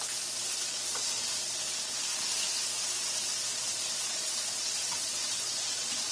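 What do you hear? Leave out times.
Filet mignon steaks and lamb chops sizzling in hot skillets.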